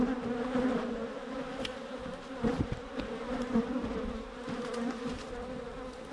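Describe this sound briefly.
Honeybees buzzing loudly around an opened hive, a steady buzz with many short knocks and clicks as the hive tool works the lid and box.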